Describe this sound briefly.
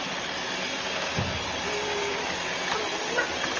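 Several robot vacuum cleaners running together, their suction fans and brush motors making a steady hiss.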